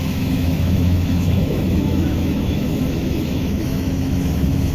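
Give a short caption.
Car engine running steadily in a low gear, heard from inside the cabin, with the wash of floodwater against the car as it drives through a flooded road.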